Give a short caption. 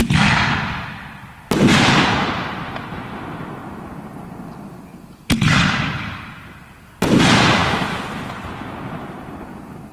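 Consumer canister shells fired one after another from a mortar tube.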